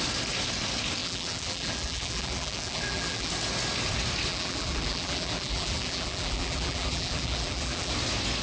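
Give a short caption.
Rain falling steadily on garden shrubs and lawn: an even hiss with scattered drop ticks.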